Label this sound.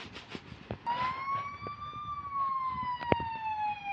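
police siren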